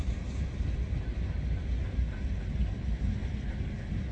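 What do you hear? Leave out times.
Norfolk Southern freight train of open-top coal cars rolling past close by: steady rumble of steel wheels on the rails.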